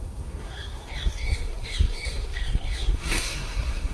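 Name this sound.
bird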